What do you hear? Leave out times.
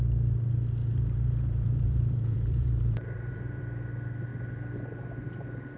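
KitchenAid dishwasher running a wash cycle with hand dish soap inside, its tub overflowing with suds: a steady low motor hum with water noise.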